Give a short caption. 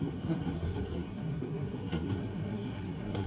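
Diesel multiple unit running along the line, heard from its front cab: a steady rumble of engine and wheels on the rails.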